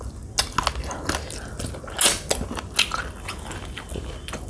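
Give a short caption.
Close-miked eating by hand of rice with chicken curry: bites and wet chewing in a steady run of soft clicks and smacks.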